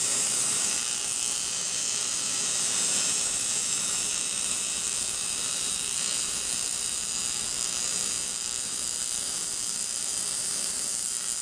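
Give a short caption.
Steady electrical hum with a high hiss over it, unbroken and even in level.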